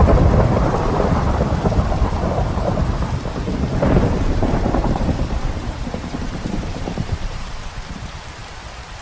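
Rain falling steadily with rolling thunder. There is a rumble at the start and another swell about four seconds in, and the whole storm fades out near the end.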